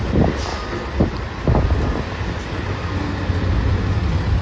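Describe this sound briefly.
A diesel fire engine backing up.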